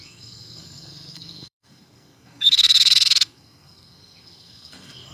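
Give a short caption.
Crescent-chested babbler calling.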